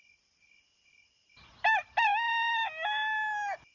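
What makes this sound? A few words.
rooster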